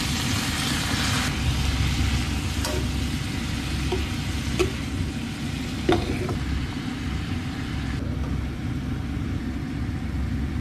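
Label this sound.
stir-fry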